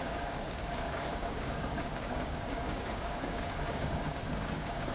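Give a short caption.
Steady rain on a window heard from inside a moving tram: an even rain hiss with scattered drop ticks over a low rumble and a steady hum.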